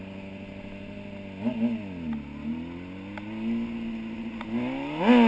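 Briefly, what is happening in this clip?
Stunt motorcycle's engine heard from a camera on the bike.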